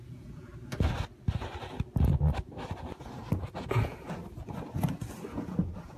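Handling noise of a phone being pushed into a cramped cavity behind a panel: it rubs and scrapes against the surfaces, with irregular sharp knocks starting about a second in.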